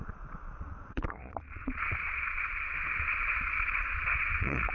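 River current heard through a camera dipped into the water: a sharp knock about a second in as it goes under, then a steady muffled rushing hiss of water around the submerged camera, with a few low thumps near the end.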